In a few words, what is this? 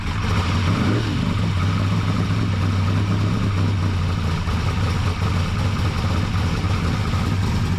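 car engine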